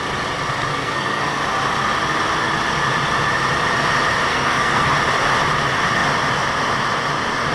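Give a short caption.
Go-kart engines running steadily, their pitch rising and falling as they rev.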